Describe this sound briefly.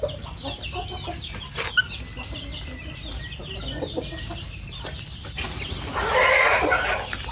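Chickens clucking faintly.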